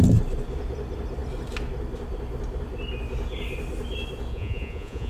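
A single heavy thump a moment after the start, as something is set down on the workbench, over a steady low background rumble. A few faint high chirps follow in the middle.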